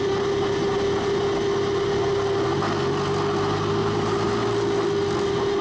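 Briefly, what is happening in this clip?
Onboard sound of a Skip Barber formula car's 2-litre engine running at low revs as the car slows.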